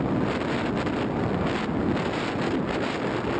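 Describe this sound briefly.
Steady rush of airflow over a camera riding on a Skysurfer RC foam plane in flight, blended with the drone of the plane's electric motor and propeller.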